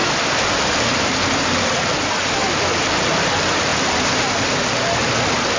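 Muddy floodwater rushing in a steady, loud torrent across a road, with faint voices of people in the background.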